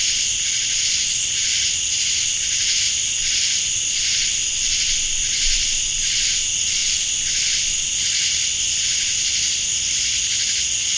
Forest at Night Ambience
A Tascam DR-40X was used. Enjoy!